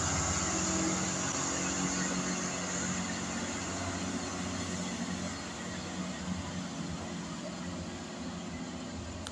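Great Western Railway Hitachi Intercity Express Train running on its underfloor diesel engines as it comes into a platform: a low engine hum under a noisy rush that fades gradually as the train slows. A short click near the end.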